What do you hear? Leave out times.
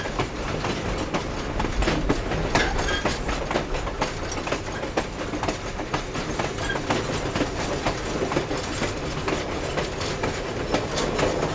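Steam train running steadily on the rails: a continuous rumble of wheels on track, with frequent clanks and clicks from the cars and now and then a brief faint squeak.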